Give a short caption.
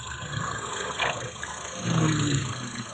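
Excavator's diesel engine and hydraulics working steadily as it scoops sand and tips it into a tractor trolley, with a few sharp knocks.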